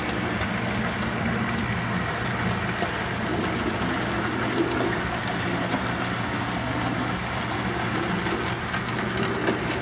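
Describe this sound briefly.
HO scale model train running on the layout's track: a steady hum and rattle of the locomotive and freight cars rolling over the rails, with a few sharp clicks.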